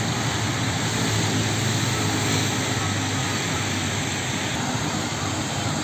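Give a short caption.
Steady rushing and splashing of park fountain jets spraying into a pool.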